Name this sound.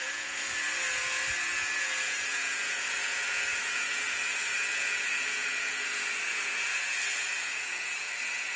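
power tool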